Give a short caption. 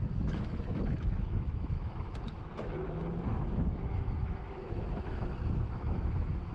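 Mountain bike rolling fast down a dirt trail: loud wind buffeting on the bike-mounted camera's microphone over the rumble of knobby tyres on packed dirt, with frequent small knocks and rattles from the bike over bumps.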